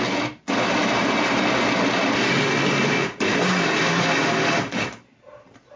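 Countertop blender pureeing a jar packed with cooked cassava and broth, run in several spells with brief pauses between them, stopping about four and a half seconds in. The load was too heavy for the blender, so the batch had to be split.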